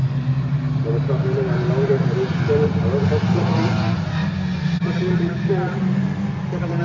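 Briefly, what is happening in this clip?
A pack of Lightning Rods oval-racing saloon cars racing round the track, their engines running hard with a wavering pitch that rises and falls as the drivers work the throttle.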